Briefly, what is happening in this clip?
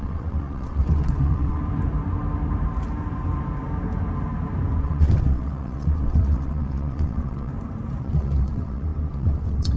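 Cabin noise of a 2001 Nissan Maxima GLE cruising at road speed: a steady low rumble of tyres and road with the V6 engine humming underneath.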